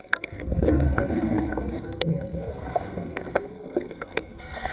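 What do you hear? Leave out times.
Scuba diver breathing through a regulator underwater.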